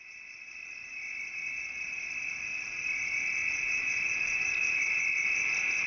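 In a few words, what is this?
insect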